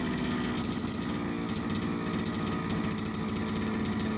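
Grass-trimmer engine of about 28 cc running steadily at an even speed.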